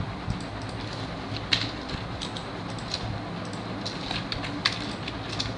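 Scattered clicks of a computer keyboard and mouse being operated, two of them sharper than the rest, about one and a half and four and a half seconds in, over a steady low hum.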